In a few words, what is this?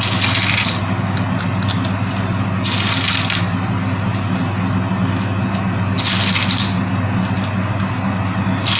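pine nuts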